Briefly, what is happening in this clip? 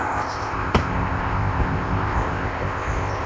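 Riverbank outdoor ambience: a steady rushing noise with a low rumble, with small birds chirping faintly and high-pitched now and then.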